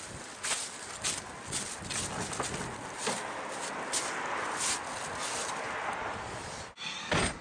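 Footsteps on dry fallen leaves as a person walks to a car, followed by the car door opening and a rustle of someone getting in. Near the end there is a single loud thud as the car door is shut from inside.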